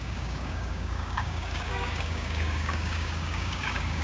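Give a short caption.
Cars driving slowly past on a wet road.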